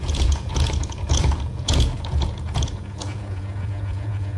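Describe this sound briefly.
Viar Bright G mini ceiling fan running, its motor humming steadily.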